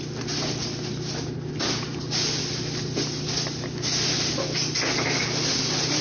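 Dry kibble clicking and rattling as a hand scoops it from a plastic bowl and a puppy eats from its dish, with a sharper click about one and a half seconds in and a cluster of clicks a little past the middle. A steady hiss and low hum run underneath.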